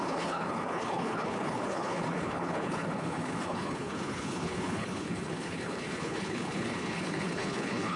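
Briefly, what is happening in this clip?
Long freight train of container and tank-container flat wagons rolling past: a steady rumble of steel wheels on rail that swells and eases a little, with brief faint wheel squeaks here and there.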